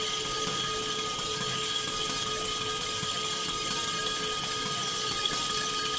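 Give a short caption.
A small brass cymbal and bell cluster held against a spinning percussion turntable makes a continuous metallic grinding noise.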